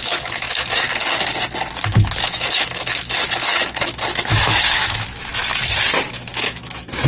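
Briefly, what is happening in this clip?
Foil trading-card pack wrappers crinkling and tearing as packs are ripped open one after another.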